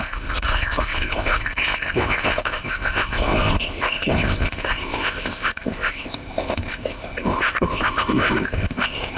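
Close-up eating sounds of rice and fish curry eaten by hand: chewing and biting, heard as many irregular small clicks.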